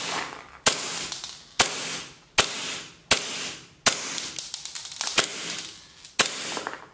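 Army R27 gas blowback airsoft pistol (1911 type) firing single shots, about nine sharp cracks roughly one a second, each with a short fading tail. These are test shots showing the pistol working normally, without gas leaks, after its magazine-base and valve O-rings and its piston were replaced.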